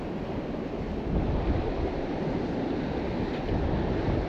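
Steady wash of surf at a rock jetty, mixed with wind noise on the microphone.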